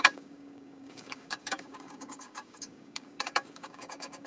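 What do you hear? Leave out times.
Screwdriver working the brass screws out of a handsaw's handle.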